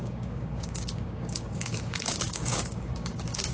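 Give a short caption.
Wrapper being peeled and torn off an LOL Surprise doll ball by hand: irregular crinkling and tearing rips.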